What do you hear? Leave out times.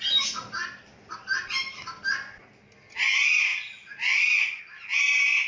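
Parrot calls: a run of short chirps.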